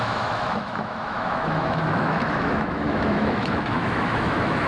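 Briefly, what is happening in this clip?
Steady road traffic noise: a continuous wash of passing vehicles.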